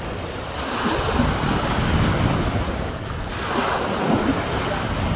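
Waves washing onto a beach, swelling twice, with wind rumbling on the microphone.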